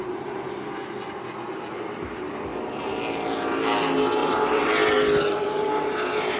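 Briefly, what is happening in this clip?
Short-track race cars running laps in a pack, their engines swelling loudly several times as cars go by and fading between passes, over a steady engine drone from the cars around the rest of the track.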